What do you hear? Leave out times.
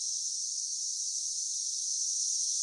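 A chorus of male Brood X periodical cicadas singing their mating call.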